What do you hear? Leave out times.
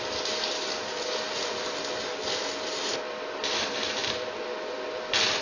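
Stick (MMA) arc welding with an inverter welder, crackling and sizzling in several bursts as the luggage rack is tack-welded to a steel frame.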